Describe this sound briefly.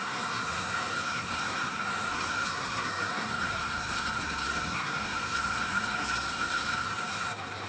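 Metal lathe running while a parting tool cuts into a spinning 3-inch mild-steel pipe, parting it off.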